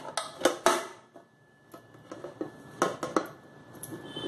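A metal cake tin and a plate clinking and knocking together as a cake is turned out of the tin onto the plate: a quick run of sharp clinks, a short pause, then more knocks and a louder one near the end.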